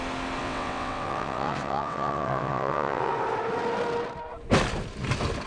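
Car driving hard on a loose dirt surface: engine running with the rush of tyres and gravel, and a sudden loud burst of noise about four seconds in.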